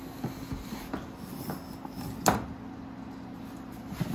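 Light knocks and clatter of things being handled and set down, with one sharper knock about halfway through, over a faint steady hum.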